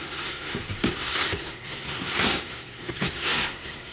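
Plastic bag crinkling and styrofoam packing rubbing as a countertop oven is lifted from its box, in about three rustling bursts with a sharp click near the first.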